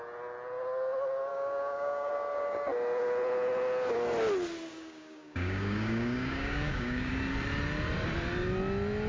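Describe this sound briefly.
BMW S1000RR inline-four through a Racefit Growler X titanium slip-on exhaust, accelerating hard in several separate runs, the revs climbing through the gears.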